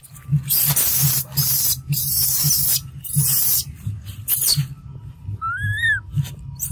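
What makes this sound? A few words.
rustling leaves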